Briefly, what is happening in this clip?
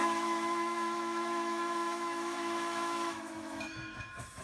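Frisco 1630, a 2-10-0 steam locomotive, sounding its chime whistle in a series of blasts with breaks between them.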